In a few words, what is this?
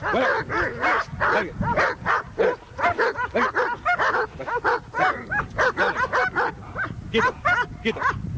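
dog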